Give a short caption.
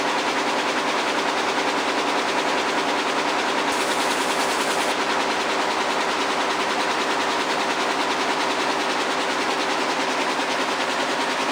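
Air-jet looms running steadily while weaving denim: a loud, even mechanical clatter that does not let up.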